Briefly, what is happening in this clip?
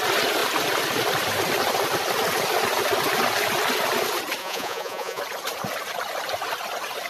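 Shallow mountain stream rushing and splashing over rocks in a small cascade, heard close up. It is steady.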